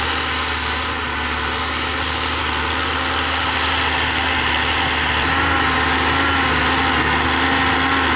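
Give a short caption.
John Deere farm tractor's diesel engine working under load as it pulls a disc harrow through the soil, with a slightly wavering pitch.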